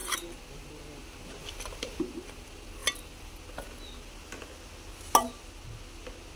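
A steel spoon tapping and scraping a plastic container and a steel cooking pot while pounded red chillies are emptied into the pot. It gives a few separate sharp clinks, the loudest about five seconds in.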